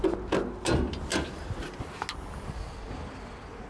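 A handful of sharp knocks and clicks over the first two and a half seconds, the loudest about a second in, over a low rumble at the start.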